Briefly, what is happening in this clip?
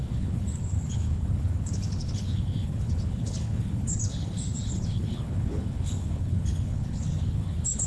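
Small songbird calling over and over.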